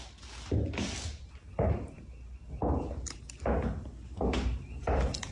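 Footsteps on a hardwood floor, dull thuds at about one step a second, with a light swish or two near the start.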